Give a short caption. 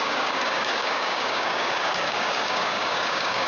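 Model train running along the layout's track.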